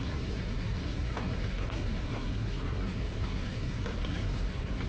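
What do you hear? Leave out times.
Chopped onion and garlic frying in oil in a metal wok, a steady sizzle.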